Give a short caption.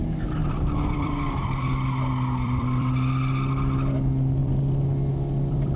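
Honda Civic heard from inside the cabin.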